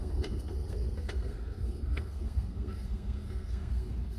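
Boat trailer carrying a skiff being towed over pavement behind a pickup truck, heard from on board the boat: a steady low rumble with scattered knocks and rattles.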